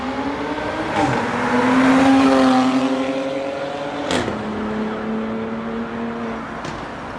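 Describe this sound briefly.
Mercedes-AMG GLE 43's twin-turbo V6.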